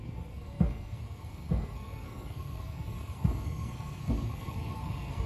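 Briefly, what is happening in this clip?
JR Central 315 series electric train pulling out of the station.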